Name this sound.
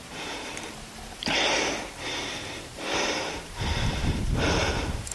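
breathing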